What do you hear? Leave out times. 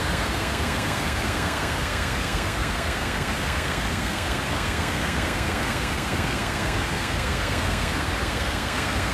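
A large river waterfall running at high, muddy flow, with churning rapids below it: a steady, unbroken rush of falling and tumbling water.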